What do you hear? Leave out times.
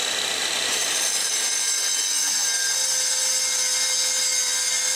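Skil circular saw with a diamond blade cutting a straight line through a granite countertop slab.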